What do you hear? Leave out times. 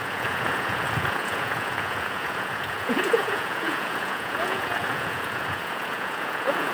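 Heavy rain pouring down onto a pond, a dense steady hiss.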